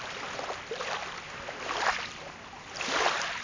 Duna River Beach ZOOM0002
beach, field-recording, Humans, Nature, Ocean, Peaceful, Peoples, River, sea, shore, soundscape, Spring, vast, water, waves, Wind